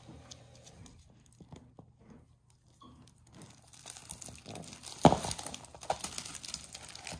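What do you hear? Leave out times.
Plastic wrap crinkling and tearing as it is pulled off a large dog chew bone while a Great Pyrenees puppy gnaws at it, in several long bouts of rustling and crunching.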